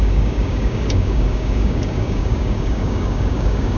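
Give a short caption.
Steady low rumble of a car's tyres and engine heard from inside the cabin while driving, with a few brief, quiet voices.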